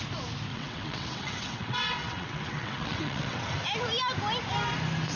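A car horn gives one short toot about two seconds in, over steady street traffic noise.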